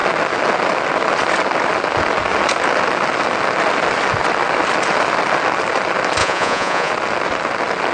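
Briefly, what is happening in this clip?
Steady rain falling on shallow floodwater and grass, with a few brief sharp clicks and splashes scattered through it.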